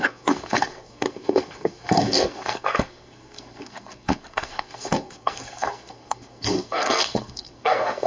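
Shrink-wrapped cardboard trading-card boxes being lifted out of a case and set down on a table: scattered knocks and taps, with brief rubs of cardboard and plastic wrap.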